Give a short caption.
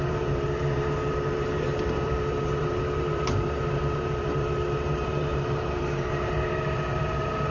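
Davit winch hoisting a ship's rescue boat on its wire fall.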